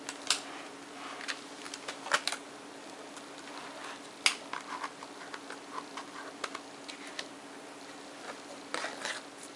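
Stiff card pages and pop-up pieces of a pop-up book being handled and turned close to the microphone: scattered crisp clicks, taps and short paper rustles at an uneven pace. A faint steady hum runs underneath.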